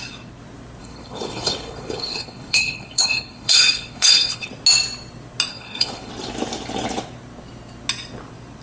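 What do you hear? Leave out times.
Metal spoon clinking and scraping against a glass bowl, again and again, as the last of the ramen broth and egg is scooped out; each clink rings briefly.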